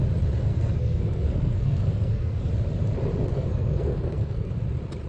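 Steady low rumble of a Sydney Metro Metropolis train running through a tunnel, heard from on board.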